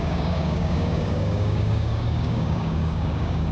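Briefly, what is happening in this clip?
Motorcycle engines running steadily under a noisy rush of road sound.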